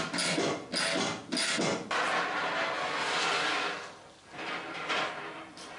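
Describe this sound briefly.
Ratchet wrench winding down the screw of a brake-line flaring tool to form a two-stage double flare on hard brake line.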